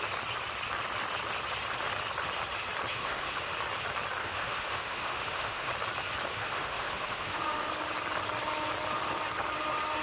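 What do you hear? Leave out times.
Passenger train running along the track, heard from an open coach door: a steady rush of wind mixed with wheel-on-rail noise.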